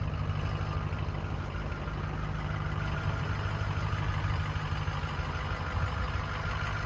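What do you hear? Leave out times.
Ford F-350 Super Duty dump truck's engine idling steadily, with one brief knock late on.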